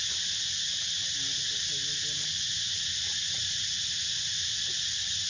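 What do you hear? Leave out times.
Steady, high-pitched drone of an insect chorus, unbroken and even in level.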